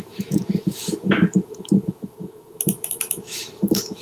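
Computer keyboard being typed on: irregular short key taps, with a busier cluster of taps about three seconds in, as numbers are entered into a field.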